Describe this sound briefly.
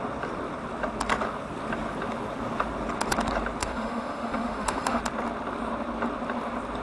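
Bicycle riding on a road: steady tyre-on-road and wind noise.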